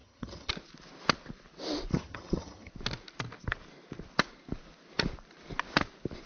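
A hiker's footsteps on a trail going downhill: sharp, irregular steps about two a second.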